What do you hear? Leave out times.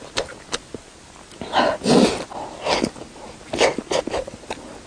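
A person eating rice with chopsticks from a bowl held to the mouth.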